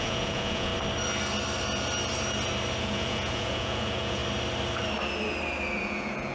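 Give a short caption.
Delta Unisaw cabinet table saw running with its blade spinning while a dado is cut in several passes with a single blade.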